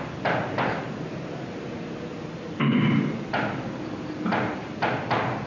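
Marker writing on a whiteboard: a string of short taps and strokes at an uneven pace, with one longer, louder stroke about two and a half seconds in.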